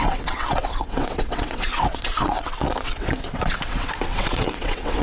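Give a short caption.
Hard ice frozen in a plastic bottle being bitten and chewed close to a clip-on microphone: many crisp crunches in quick succession.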